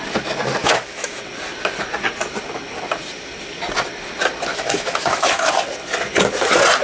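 Corrugated cardboard packaging handled with both hands: flaps and folded inserts rubbing and scraping, with scattered taps and a denser run of louder scrapes about six and a half seconds in.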